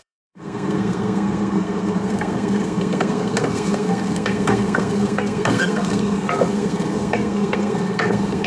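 Cubed chicken sizzling in hot oil in a steel pot, with a wooden spoon stirring and scraping against the pot in many short clicks. The sound drops out briefly about half a second in.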